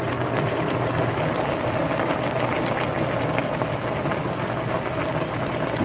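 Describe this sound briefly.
A stockpot of seafood-boil broth boiling on the stove, a steady bubbling and crackling, with a steady low hum underneath.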